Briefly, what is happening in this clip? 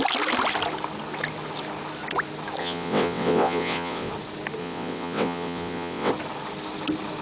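Sea water slapping and sloshing against the side of a boat.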